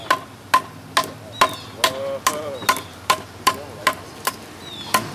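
A stone-bladed adze chopping into a wooden log, about two sharp, dry strikes a second, each biting out chips. There is a brief pause about four and a half seconds in.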